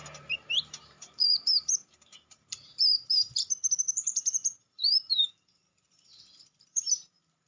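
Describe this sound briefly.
Male crimson sunbird singing.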